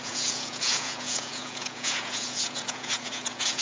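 Stack of board-game cards being fanned out and slid through the fingers: a string of quick papery rustles and flicks, the sharpest one near the end.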